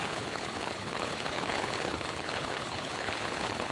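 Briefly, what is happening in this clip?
Steady rain falling on a tarp overhead and dripping from its edge.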